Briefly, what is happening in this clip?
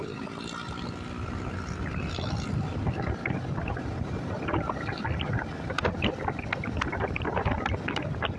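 Wind buffeting the microphone of a riding Yamaha motorcycle, with the engine and road noise running underneath.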